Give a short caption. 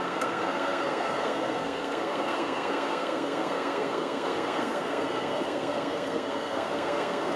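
Keikyu 2100-series electric train running at speed, heard from inside at the front of the car: a steady rumble of wheels on rail with a constant whine over it.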